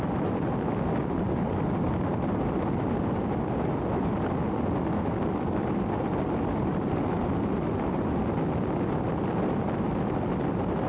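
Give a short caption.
A car driving along a road, a steady rush of tyre and wind noise.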